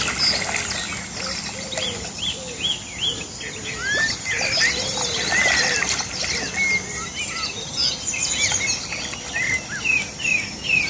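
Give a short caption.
Small songbirds chirping and singing in many short notes, over a steady low background rumble.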